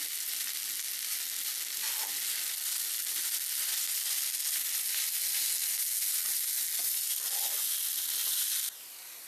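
Coriander stems, onion and soaked dal frying in oil in a nonstick pan, a steady sizzle with a spoon stirring through it. The sizzle drops away suddenly near the end, leaving only a faint hiss.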